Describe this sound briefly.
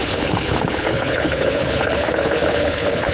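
Electric motorbike's motor whining steadily under way, its pitch creeping slightly higher, with the bike rattling and clicking as it rides over rough grass.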